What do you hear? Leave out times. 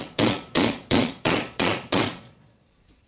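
Metal hammer striking a drill chuck to seat its anvil back inside.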